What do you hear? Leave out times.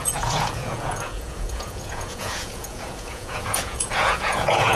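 Dogs playing rough in snow, giving short, irregular dog noises.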